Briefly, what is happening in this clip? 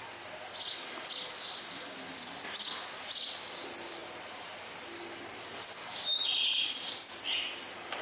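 Songbirds singing.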